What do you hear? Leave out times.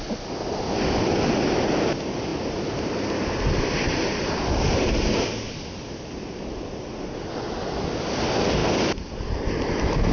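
Small sea waves breaking and washing up a sandy beach.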